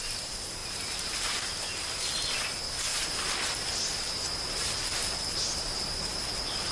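Forest ambience: a steady high-pitched insect trill with scattered faint crackles, and a run of short high pips near the end.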